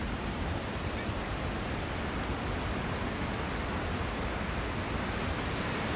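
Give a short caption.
Steady wind hissing through the trees.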